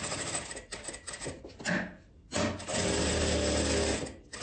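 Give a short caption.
Industrial straight-stitch sewing machine stitching around a fabric piece. It runs in several short stretches, stopping and starting again, with a few sharp clicks in the pauses.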